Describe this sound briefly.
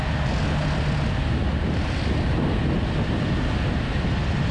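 Boat engine running steadily while trolling offshore, a continuous low drone under an even rushing hiss.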